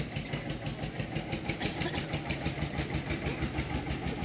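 An engine idling steadily, with an even, rapid pulse.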